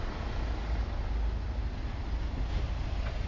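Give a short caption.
City street traffic.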